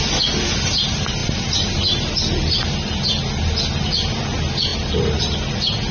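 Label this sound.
bird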